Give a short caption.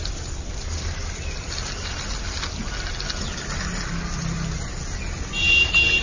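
Small plastic toy car pushed by hand along a concrete ledge, its hard plastic wheels rolling over the rough surface over a steady low rumble.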